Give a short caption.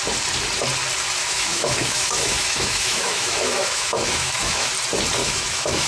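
Oil sizzling in a wok as onion, garlic and dried prawns fry, with a wooden spatula scraping and knocking across the pan.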